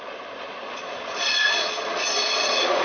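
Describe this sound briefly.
A track-maintenance machine train hauled by a DB class 218 diesel-hydraulic locomotive rolls past, growing louder as it approaches. Its wheels squeal sharply in bursts on the curve and clatter over the rail joints.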